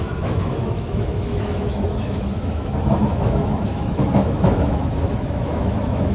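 Kawasaki–Kinki Sharyo C151 MRT train running, heard from inside the carriage: a steady low rumble of wheels on rail with a few knocks partway through. Steady whining tones come in near the end.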